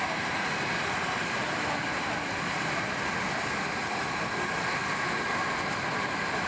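Running noise inside a Hankyu 7000 series car (renewed set with Toshiba IGBT-VVVF drive) travelling at a steady speed: a continuous rumble of wheels on rail with faint steady tones, no change in pitch.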